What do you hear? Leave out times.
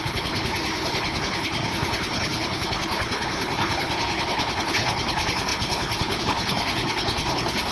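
A concrete mixer's engine running steadily with a rapid, even pulse.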